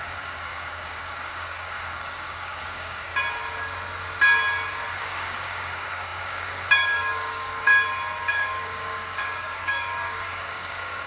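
Narrow-gauge steam locomotive standing with steam hissing steadily from around its cylinders, and its steam whistle sounding a series of blasts from about three and a half seconds in, some short toots and a couple held for about a second.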